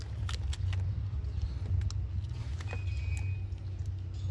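Scattered small clicks and taps of hands and parts working in an engine bay as a new intake VANOS solenoid is lined up and pressed into place, over a steady low hum.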